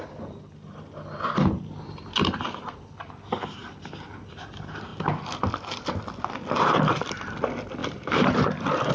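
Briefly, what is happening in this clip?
A hair clipper's cardboard box being handled and opened, its inner tray sliding out, with irregular crinkling and rustling of the packaging.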